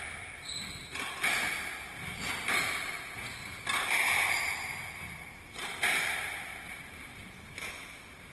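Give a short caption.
Squash rally.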